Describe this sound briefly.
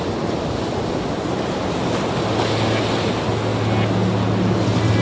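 Sea surf with wind on the microphone: a steady rushing noise.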